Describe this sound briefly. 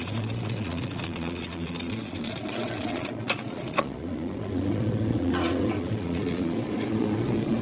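Arc welding on a truck driveshaft joint.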